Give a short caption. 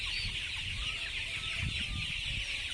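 A large flock of young KUB village chickens cheeping together without a break, many short falling calls overlapping, as they crowd around scattered ground corn.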